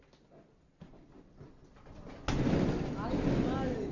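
Zebu bull bellowing: a loud, rough, low call that starts abruptly about two and a half seconds in and carries on to the end, rising and falling in pitch.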